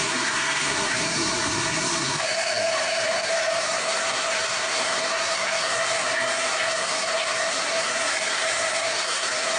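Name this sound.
vacuum cleaner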